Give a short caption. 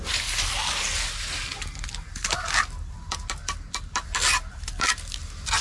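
Mason's trowel scraping and spreading mortar on concrete blocks.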